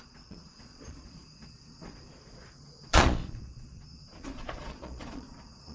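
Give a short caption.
Steady, high-pitched insect chirring, with scattered clicks and knocks.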